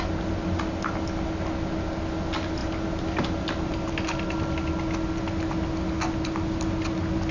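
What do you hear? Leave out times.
A cat lapping water from a bowl.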